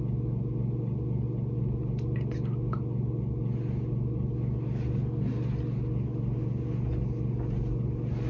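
A steady low hum runs throughout, with a few faint clicks and rustles about two and a half seconds in.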